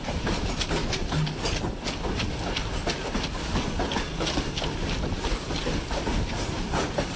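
Freight train wagons rolling along the track, with a steady rumble and a busy clatter of clicks from the wheels on the rails.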